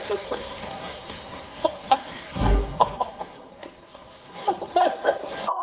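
Short, scattered clucking vocal bursts, a dull thump about two and a half seconds in, and near the end a brief steady beep tone that mutes everything else: a censor bleep.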